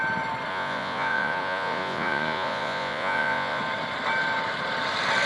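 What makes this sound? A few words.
level crossing alarm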